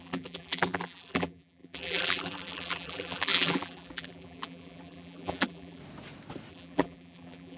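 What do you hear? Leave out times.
Knocks, clunks and scraping of gear being handled inside a pickup truck's camper shell: a board panel pushed into place and cushions shifted. Irregular sharp knocks, with two longer stretches of rustling and sliding.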